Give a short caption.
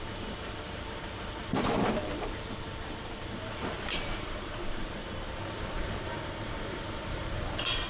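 A handful of sharp clinks and knocks from kitchen utensils over a steady background noise.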